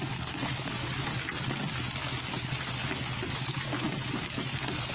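A fishing boat's engine running with a steady hum, under a constant rush of water and spray along the hull as the boat moves.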